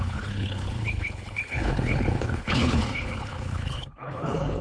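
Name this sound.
tiger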